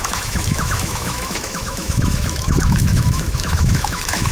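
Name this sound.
pouring slurry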